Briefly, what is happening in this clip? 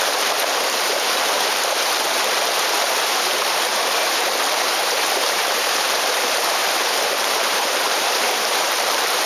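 A waterfall of several strands pouring into a river pool: a steady, unbroken rush of falling water.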